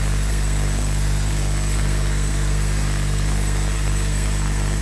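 Steady electrical mains hum with hiss over it, from a wildlife nest camera's microphone feed; no bird calls or knocks stand out.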